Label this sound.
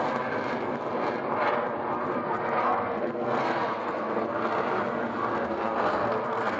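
jet engine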